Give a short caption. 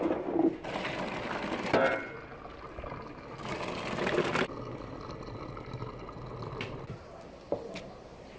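Boiled rice being drained for pilaf: water pouring and splashing through a metal colander in several bursts.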